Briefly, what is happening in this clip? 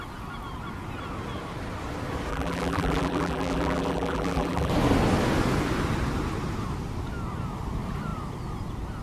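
Ocean waves washing in.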